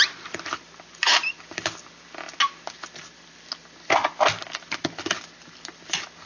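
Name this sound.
noise putty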